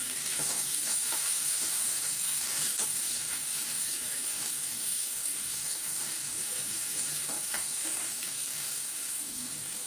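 Chopped onion, tomato, green chillies and curry leaves sizzling steadily in hot oil in a frying pan, with a spatula stirring and scraping against the pan now and then.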